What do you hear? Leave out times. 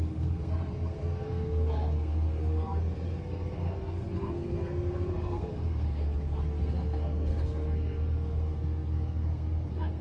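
Inside a 2007 New Flyer C40LF bus with a Cummins C Gas natural-gas engine on the move: a deep engine drone with a whine that climbs in pitch, drops back and climbs again several times as the bus pulls through its gears.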